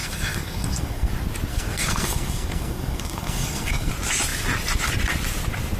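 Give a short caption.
Paper pages of a hardcover booklet being turned and handled.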